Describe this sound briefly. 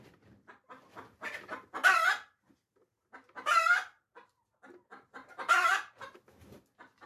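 A chicken cackling.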